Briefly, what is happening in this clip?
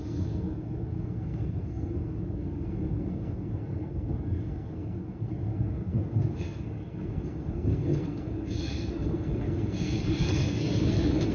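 Passenger train running, heard from inside the carriage.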